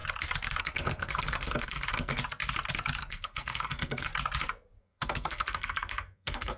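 Fast typing on a computer keyboard: a rapid, dense run of key clicks that breaks off about four and a half seconds in, then two shorter flurries of keystrokes.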